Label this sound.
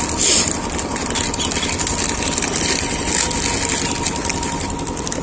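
ambient noise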